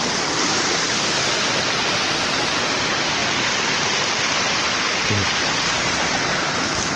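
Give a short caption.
Small waterfall on a rocky creek pouring into a natural pool.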